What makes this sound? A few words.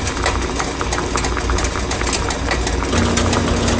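clicking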